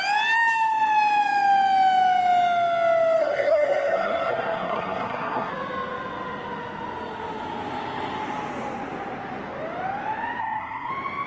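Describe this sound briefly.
Siren of a 2020 Ferrara fire engine responding to a call. After a steady low hum.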